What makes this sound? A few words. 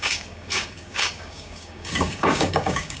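pepper grinder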